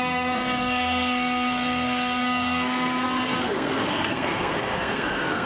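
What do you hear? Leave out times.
Wind rushing over an RC plane's onboard camera in flight.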